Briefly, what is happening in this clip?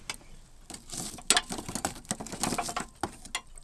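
Wood fire in a stove crackling and knocking as the burning logs are poked with a stick, sending up sparks: irregular sharp clicks and knocks.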